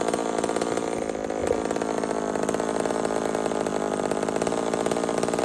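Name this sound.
chainsaw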